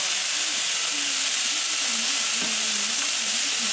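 Oyster omelette and bean sprouts sizzling on a hot griddle pan: a steady hiss.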